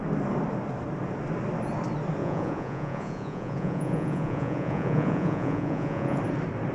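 Steady outdoor rumble and hiss of a city street scene, with a few short, faint bird chirps about one and a half and three seconds in.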